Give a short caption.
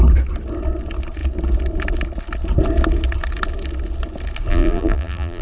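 Water sloshing and gurgling close to the microphone.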